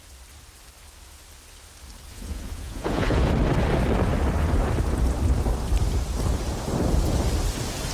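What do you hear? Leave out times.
Thunderstorm.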